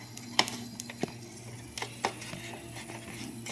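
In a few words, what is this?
handling noise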